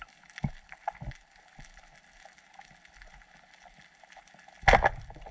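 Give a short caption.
Underwater sound at a diver's camera.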